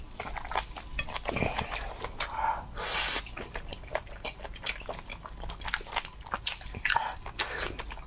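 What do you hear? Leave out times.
Close-miked wet chewing and lip smacking of glazed braised pork knuckle, with sticky tearing and squelching as gloved hands pull the meat apart. A dense run of short, sharp clicks and smacks.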